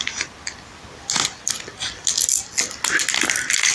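Crinkling and clicking of thin plastic protective film being peeled and handled on an Amazon Echo Dot's hard plastic body. There are a few faint clicks at first, then the crackling turns busy and louder from about a second in.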